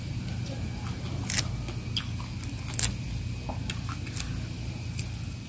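Scattered small clicks and taps of eating by hand from a plastic tray: fingers and cutlery touching the tray and picking at raw vegetables, a few sharper clicks standing out, over a low steady hum.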